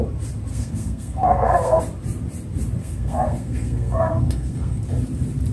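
About four short animal calls, the loudest about one and a half seconds in, over a low steady rumble.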